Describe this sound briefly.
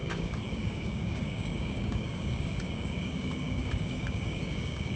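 Insects chirring steadily in a high continuous drone over a low rumble.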